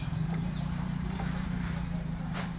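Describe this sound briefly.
A caged hill myna calling.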